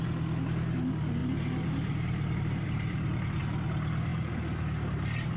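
Kubota RT120 single-cylinder diesel engine running steadily as it drives a converted harvester used as a tracked carrier, loaded with rice sacks. A brief click sounds near the end.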